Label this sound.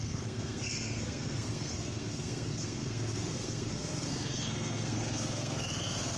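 engine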